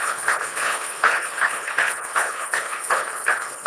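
Audience clapping together in a steady rhythm, about three claps a second.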